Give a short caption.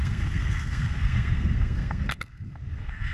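Wind rumbling on the microphone of a camera carried by a skier going downhill, with the hiss of skis running on snow.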